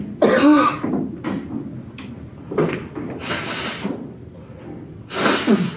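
Wordless breathy sounds from a person close to the microphone: a short voiced sigh or laugh about half a second in, then two long exhales, the last ending in a falling voiced note.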